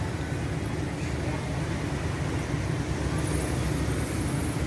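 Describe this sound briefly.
Steady low rumble of road traffic crossing the bridge.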